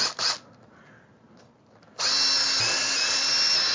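Cordless power driver with a socket spinning out a rocker cover bolt on a Subaru cylinder head: a steady motor whine that starts about two seconds in and runs for about two and a half seconds. It is preceded by a few short scraping strokes at the very start.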